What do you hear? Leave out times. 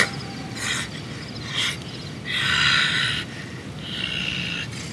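Night ambience with insects.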